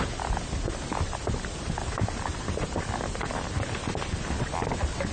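Hooves of a Tennessee Walking Horse on a dirt trail: faint, quick footfalls about four a second, over a low rumble.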